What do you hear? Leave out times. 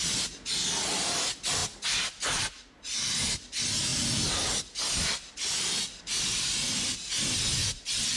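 Compressed-air blow gun hissing in many short on-and-off blasts, blowing loose grit and debris out of a car's engine bay.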